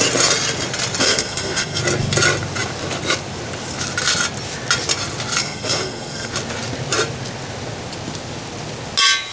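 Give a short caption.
Stainless steel dog bowl clinking and scraping on concrete as a dog eats from it and shoves it around.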